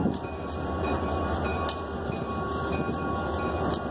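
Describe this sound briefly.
Diesel locomotive idling with a steady low rumble as it turns slowly on a railroad turntable, with a few sharp, irregular clicks.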